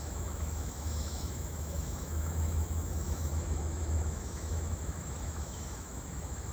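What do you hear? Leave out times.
Insects calling in a chorus.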